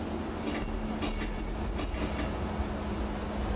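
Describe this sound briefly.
Interurban tram running along the track, heard from the driver's cab.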